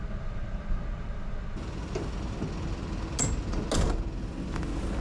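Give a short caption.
Steel door of a shipping-container hotel room being pulled shut.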